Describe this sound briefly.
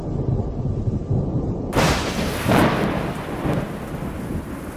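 Thunderstorm: low rolling thunder.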